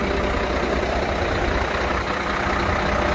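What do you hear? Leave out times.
Scania P114 380's 11-litre inline-six diesel idling steadily, heard close up in the open engine bay.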